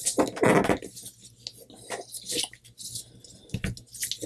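Thin paper being folded and creased by hand: rustling and crinkling, loudest in a burst about half a second in, then light scattered crackles.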